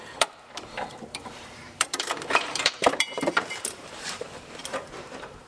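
Irregular metallic clicks, taps and clinks of tools and brake-line hardware being handled, bunched more closely in the middle, a few ringing briefly.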